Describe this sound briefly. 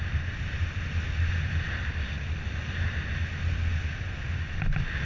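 Wind buffeting the microphone of a camera mounted on a moving bicycle, with a steady rumble from riding over the asphalt.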